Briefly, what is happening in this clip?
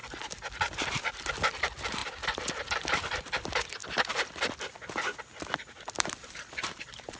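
13-week-old Standard Poodle puppies panting rapidly as they trot on leash, close to the microphone. Many short clicks and scuffs of paws and footsteps on the path run through it.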